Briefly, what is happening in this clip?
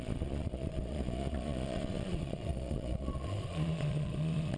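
Sport motorcycle engine revving hard on track.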